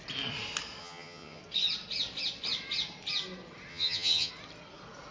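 A small bird chirping: a quick run of short, high chirps, about four a second, then a few more a moment later.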